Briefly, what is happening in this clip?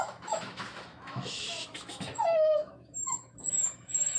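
Puppy crying while being bathed in a sink: short, very high squeals.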